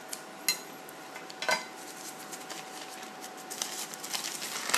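Steel scissors snipping through a plastic mailer bag: a few sharp metallic clicks, about a second apart near the start and again near the end, between them the light crinkle of the plastic, over a faint steady hum.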